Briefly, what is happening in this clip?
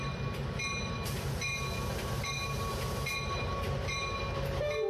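Amtrak Pacific Surfliner pulling into a station behind an F59PHI diesel locomotive.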